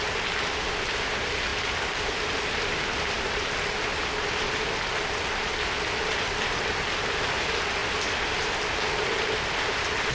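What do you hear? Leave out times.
Steady rain falling, an even hiss that holds constant throughout, with a faint steady hum underneath.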